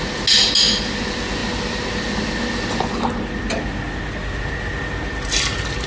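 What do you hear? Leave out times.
A metal fork and a ceramic bowl clinking.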